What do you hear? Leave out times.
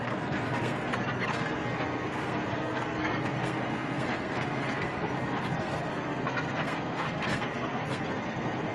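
Inside a semi truck's cab while driving: a steady drone of the diesel engine and tyres on the road.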